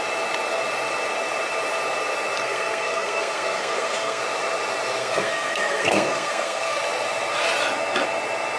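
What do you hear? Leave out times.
MarkStar Pro handheld marker, a 20-watt Q-switched fiber laser with a galvo scanning head, running as it engraves: a steady fan-like hiss with a faint high whine.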